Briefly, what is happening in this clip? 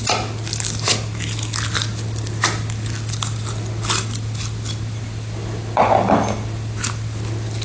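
Slime being handled and poured by hand: scattered sticky pops, crackles and clicks.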